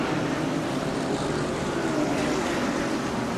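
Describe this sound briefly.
Racing car engines running steadily at low revs, their pitch rising and falling gently.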